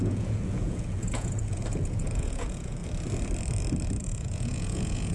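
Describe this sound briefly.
Outboard motor running as the boat moves, a steady low rumble mixed with water washing past the hull.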